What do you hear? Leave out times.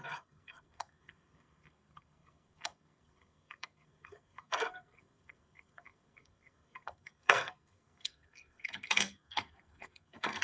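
Irregular clicks, taps and handling knocks of a plastic toy train engine being screwed and fitted back together with a small screwdriver, with about a dozen louder knocks among the lighter clicks.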